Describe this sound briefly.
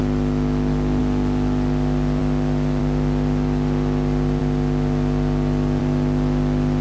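Steady electrical mains hum: several steady tones over a light hiss, unchanging throughout.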